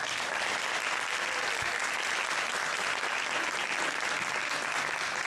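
Theatre audience applauding, dense and steady.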